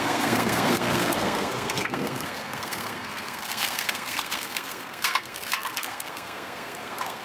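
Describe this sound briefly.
Thin plastic bag rustling and crinkling as cut watermelon pieces are tipped into it from a stainless steel scoop.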